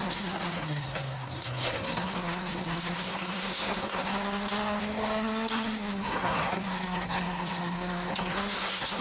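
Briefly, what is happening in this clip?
Peugeot 106 N2 rally car's four-cylinder engine, heard from inside the cabin, pulling hard at high revs. Its pitch drops and climbs again several times as the driver lifts and changes gear.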